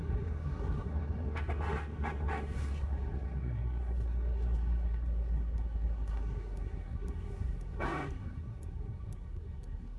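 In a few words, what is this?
car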